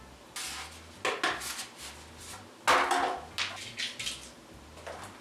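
Hard plastic parts of a QIDI X-Plus 3D printer knocking and clattering as they are handled, about eight separate knocks with the loudest a little before halfway.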